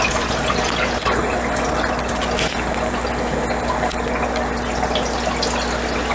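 Aquarium water trickling and dripping steadily, over a faint steady hum. Two sharp clicks stand out, about half a second in and about three and a half seconds in.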